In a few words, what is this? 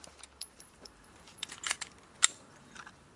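gun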